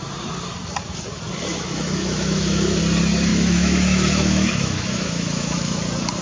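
A motor vehicle's engine running, a low steady drone that swells over a couple of seconds and then drops off abruptly about four and a half seconds in.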